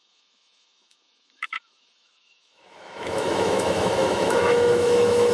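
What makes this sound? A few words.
bench buffer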